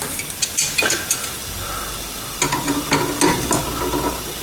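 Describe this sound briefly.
Metal-on-metal clicks, scrapes and rubbing as a hydraulic brake light switch is screwed into a brake line distribution block and tightened with pliers. The clicks come in irregular clusters with short pauses between them.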